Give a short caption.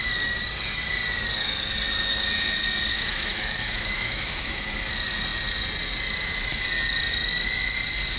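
Small radio-controlled model helicopter in flight, its motor and rotors giving a high, steady whine whose pitch drifts up and down.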